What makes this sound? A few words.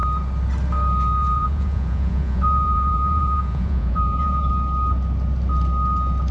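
backup alarm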